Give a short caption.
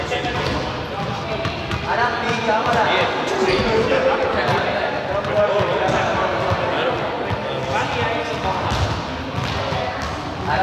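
Overlapping voices of people talking, echoing in a large sports hall, with repeated thuds of balls hitting the hard floor.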